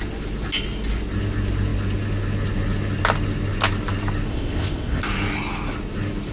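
Stainless-steel rod being TIG welded: a low steady hum that strengthens for a few seconds, with four sharp metallic clicks. The loudest click comes under a second in, and the last, about five seconds in, rings briefly.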